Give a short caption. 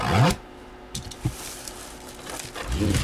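A cardboard box being handled and slid on a table.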